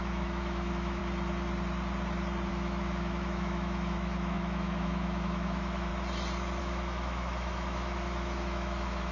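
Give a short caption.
A boat crane's engine running steadily at one constant speed, a loud even drone with no revving.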